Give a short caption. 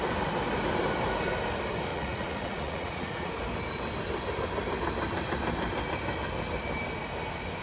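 Freight cars rolling past at steady speed: steel wheels on rail make a continuous rumble.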